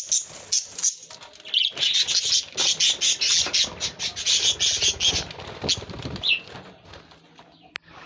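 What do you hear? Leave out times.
A flock of budgerigars chattering.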